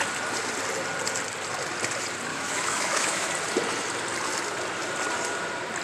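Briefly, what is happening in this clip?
Pool water splashing and sloshing as a child swims, kicking with swim fins.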